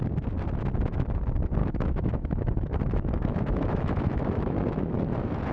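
Heavy wind buffeting on the microphone of a motorboat running at speed, over the steady rush of water and the outboard motor.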